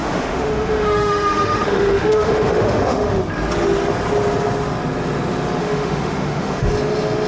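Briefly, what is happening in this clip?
Case SR220 skid steer's diesel engine running with a steady hydraulic whine that rises and falls as the loader manoeuvres and works its arms to pick up its bucket, with a few sharp knocks.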